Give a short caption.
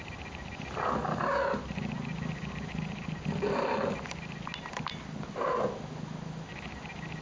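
Cat purring as a soft, pulsing rumble while four-week-old kittens nurse.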